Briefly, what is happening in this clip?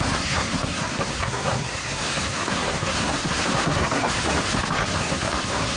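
Combat Boat 90 running at speed: a steady rush of wind buffeting the microphone over the churning water of its wake and the boat's engine noise.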